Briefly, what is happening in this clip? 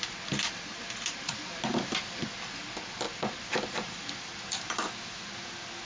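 Irregular light clicks and taps of a precision screwdriver and fingers working on a smartphone's plastic rear frame.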